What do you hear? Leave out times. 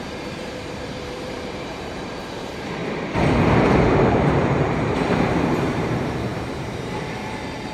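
Continuous machinery noise on a steel fabrication shop floor.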